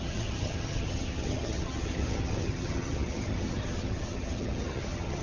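Kubota Grandel GL30 tractor's diesel engine running steadily: an even low rumble with hiss over it.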